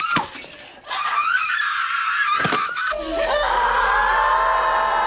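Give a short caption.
Women screaming in rage.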